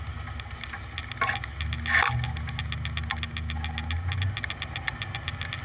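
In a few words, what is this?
pickup truck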